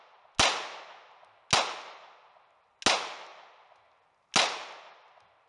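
Glock 17 Gen 4 9mm pistol firing four single shots, about one to one and a half seconds apart, each followed by a fading echo. The old British Mk2z submachine gun ammunition fires each time without a misfire.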